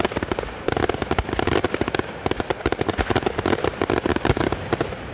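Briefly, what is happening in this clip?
Daytime fireworks shells bursting overhead in a rapid, dense barrage of bangs and crackling.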